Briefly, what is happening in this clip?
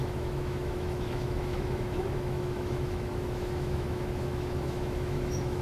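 A steady machine hum with a constant mid-pitched tone running under it. There are a few faint clicks.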